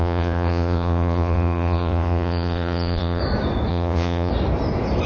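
Birds chirping in short, high notes, a few at a time, over a steady low rumble.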